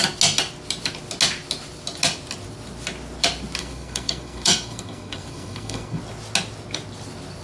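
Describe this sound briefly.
Steel Allen key turning a socket-head screw into a metal saw guide by hand.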